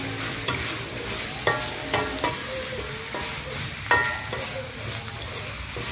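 Pork belly and salted radish sizzling in a metal wok while a metal spatula stirs and scrapes them, with several sharp clangs of the spatula against the wok, the loudest about three and a half seconds in. The stir-fry is at its last stage, the meat nearly cooked.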